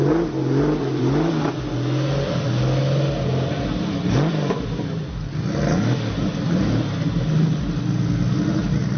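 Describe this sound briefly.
Porsche 993 Carrera RS's air-cooled flat-six running and being revved again and again, its pitch rising and falling with each blip.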